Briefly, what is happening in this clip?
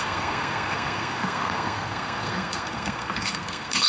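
A Makita CC301D 12 V cordless glass and tile cutter's diamond blade grinding into the hard glass of an upturned Pyrex dish.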